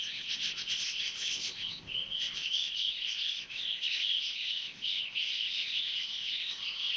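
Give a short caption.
A large flock of budgerigars chattering and warbling without pause: a dense, high twittering of many birds at once.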